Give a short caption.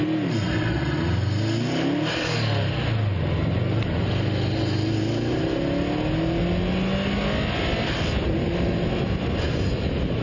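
Car engine driven hard through an autocross cone course.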